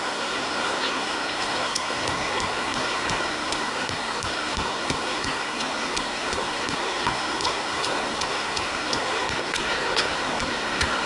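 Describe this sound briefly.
Pestle pounding in a stone mortar.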